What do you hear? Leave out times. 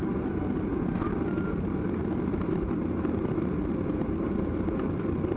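Steady low rumble inside a jet airliner's cabin as it taxis after landing, the engines running at taxi power.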